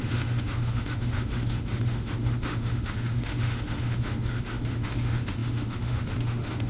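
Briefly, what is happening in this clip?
Handheld scraping tool stroked quickly over oiled skin in instrument-assisted soft-tissue work on a man's back.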